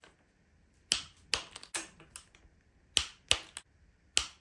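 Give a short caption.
Hand ratchet with a socket on an extension clicking in repeated short bursts as the water pump bolts are run down on a BMW S38 engine block.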